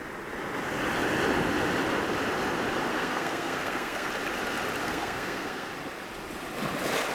La Faute-sur-Mer, France - The sea
Recording of the sea during high tide, receiding to low tide. Big but quiet waves.